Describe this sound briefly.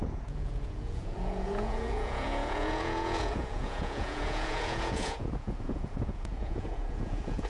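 Jaguar F-Type engine heard from inside the cabin as the car accelerates on a mountain road.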